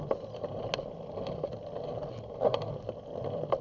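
Bicycle rolling along a paved path: a steady rumble of tyres and wind, with scattered sharp clicks and rattles from the bike over the pavement, the loudest about a second in, and again near the three-quarter mark and the end.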